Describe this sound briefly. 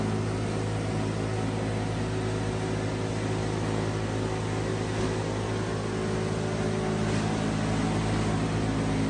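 Heavy-duty plastic film crusher line running: a loud, steady machine hum under an even rush of mechanical noise.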